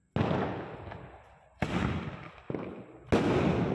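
Chotta Fancy small aerial shell fireworks going off: a sharp bang about a third of a second in, another about two seconds in, a smaller one just after, and the loudest near the end. Each bang trails off slowly.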